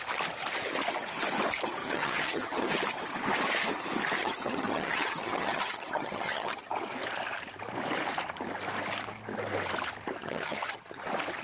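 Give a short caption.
Footsteps wading through shallow floodwater in rubber boots, each step splashing and sloshing at a steady walking pace.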